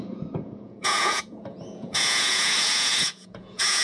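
Compressed-air blow gun fired into the tube bundle of a boat engine heat exchanger in three hissing blasts: a short one about a second in, a longer one of about a second from two seconds in, and a short one near the end. The air is blown through the tubes to test whether they are clear of blockage.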